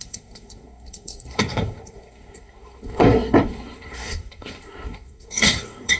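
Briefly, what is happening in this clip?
Liquid powdered-egg mixture hitting a hot cast iron skillet.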